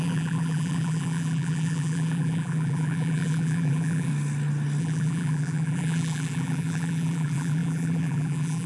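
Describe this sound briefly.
Rice combine harvester's diesel engine running steadily under load as it harvests, a constant deep hum with its threshing machinery turning.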